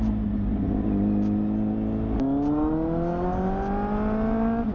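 Kawasaki inline-four superbike engine heard from the rider's seat. It holds a steady note, then after a sharp click about two and a half seconds in its pitch climbs steadily as the bike accelerates. Near the end the revs dip and jump back up.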